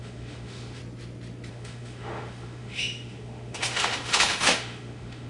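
Light handling sounds of scone dough being brushed free of loose flour and set down. The loudest part is a short flurry of rustles and taps about four seconds in, over a steady low hum.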